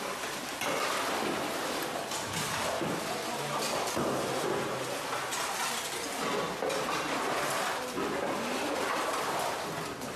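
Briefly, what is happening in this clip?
Irregular knocking and clinking of hard objects, many sharp strokes one after another.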